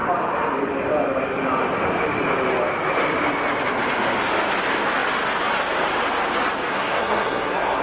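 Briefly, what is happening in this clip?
BAE Hawk T1 jet trainers flying past in formation, their jet engines making a loud roar that swells and eases several times.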